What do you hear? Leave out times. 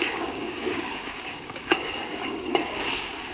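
Stirring and scraping in a cooking pot, with liquid sloshing and utensils knocking against the pot.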